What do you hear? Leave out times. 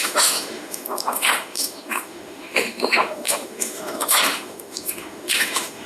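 Close-miked eating sounds of a person eating rice and fish curry by hand: wet chewing and lip smacking as a quick, irregular run of clicks, with a few louder smacks along the way.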